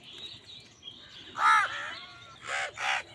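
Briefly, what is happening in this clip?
A flock of house crows cawing as they feed together.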